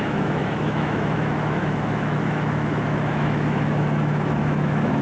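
Steady low engine hum of the paddle boat Goolwa as it manoeuvres at its berth, holding an even drone throughout.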